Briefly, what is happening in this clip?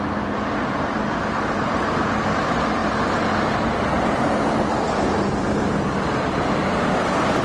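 A double-decker bus's diesel engine running as the bus turns and pulls away, its hum shifting in pitch.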